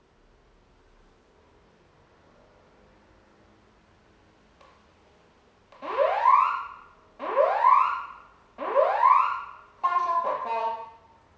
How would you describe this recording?
Check and test fire alarm system, Zoom H2n